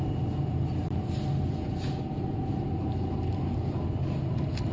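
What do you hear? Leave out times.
Steady low rumble with a faint constant hum and a few light ticks: supermarket background noise.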